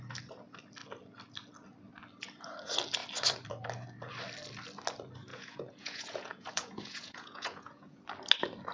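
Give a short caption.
A person chewing and crunching a rice meal with fried food, eaten by hand: many short wet mouth clicks and smacks, with a few louder crunching bursts.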